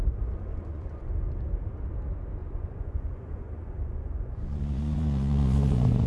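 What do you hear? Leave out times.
Jet airliner taxiing, under a steady low rumble.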